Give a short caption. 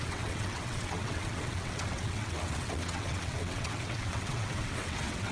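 Steady rain falling on a lawn, street and puddles, a continuous hiss with scattered close drop ticks, over a low steady rumble.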